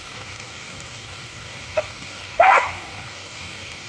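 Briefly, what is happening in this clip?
Young beagle barking in short bursts while trailing a cottontail: three quick barks.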